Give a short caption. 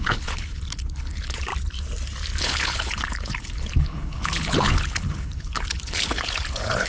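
Shallow water sloshing, splashing and trickling in irregular strokes, as when water is scooped and strained by hand.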